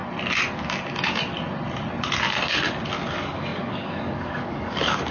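Crunching of chicharon, crisp pork crackling, being chewed close to the microphone, in short irregular bursts of crackle with the loudest around half a second in and again around two and a half seconds in.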